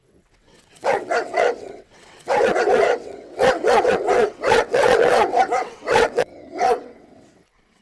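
Dog barking over and over in rapid bursts, starting about half a second in and stopping shortly before the end.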